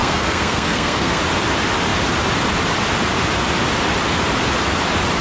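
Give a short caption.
Water pouring over a dam's overflow weir and cascading down over rocks: a steady, unbroken rush of white water.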